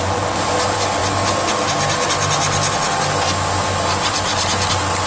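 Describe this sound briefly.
Wax crayon scratching across sketchbook paper in rapid, repeated back-and-forth colouring strokes, over a steady low hum.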